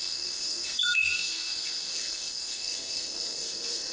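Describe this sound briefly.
Forest ambience.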